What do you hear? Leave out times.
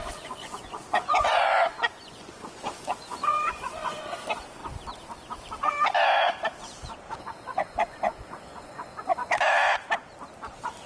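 Chickens clucking.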